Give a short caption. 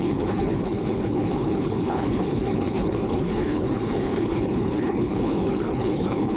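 Steady in-flight cabin noise of a Boeing 737-400, heard from a seat beside the wing: the CFM56-3 turbofan and the rush of air over the fuselage, a constant low rumble with a faint steady tone on top.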